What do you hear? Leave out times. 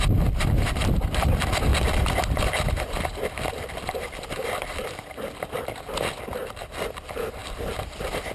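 Wind buffeting and thuds of footfalls on a camera strapped to a golden retriever running full speed over grass.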